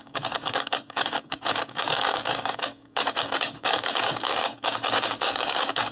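A QiYi Sail W 3x3 speed cube being turned fast, its plastic layers clicking and clacking in quick runs with brief pauses. The cube is turning dry, with barely any lube in it, and feels sandy.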